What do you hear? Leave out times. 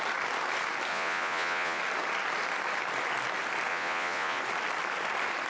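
Audience applauding: dense, steady clapping that breaks out all at once and holds level.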